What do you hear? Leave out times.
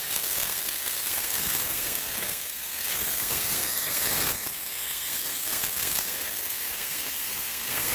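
Plasma cutter torch cutting steel plate: a loud, steady hiss of the air-plasma arc, with several short breaks where the level drops.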